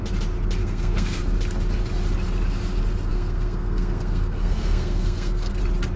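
Steady low hum of an idling Infiniti car heard inside its closed cabin, with a few light clicks and rustles of a paper food wrapper.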